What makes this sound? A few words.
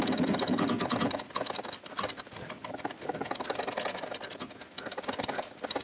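ratchet wrench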